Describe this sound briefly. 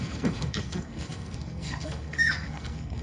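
A litter of young Rhodesian Ridgeback puppies whimpering and squeaking.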